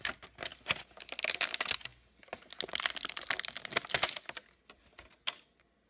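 Clear plastic blister tray crackling and clicking as an action figure's axe and sword are pried out of it: a dense run of sharp crackles for about four seconds, then a couple of single clicks.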